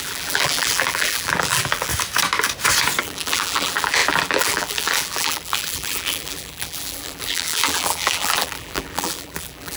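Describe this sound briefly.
Paper being handled and torn by hand: irregular bursts of rustling and tearing of thin paper and embossed paper, with softer rubbing and sliding of sheets between them.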